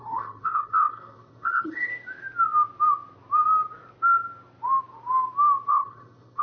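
A person whistling a meandering tune, a string of short notes stepping up and down.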